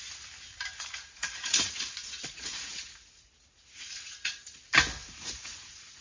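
Footsteps and brushing through dry bamboo litter and stalks: irregular crunching, crackling and snapping of dry leaves and twigs, with the loudest snap about four and a half seconds in.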